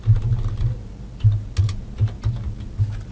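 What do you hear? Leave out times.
Typing on a computer keyboard: short, unevenly spaced keystrokes as an email address is entered into a form field.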